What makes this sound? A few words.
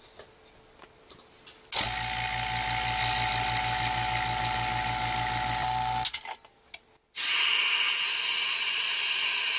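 vacuum pump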